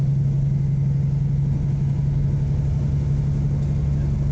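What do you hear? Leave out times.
Diesel engine of a KiHa 48 railcar heard from inside the passenger cabin.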